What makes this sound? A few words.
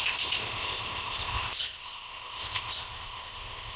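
puppy claws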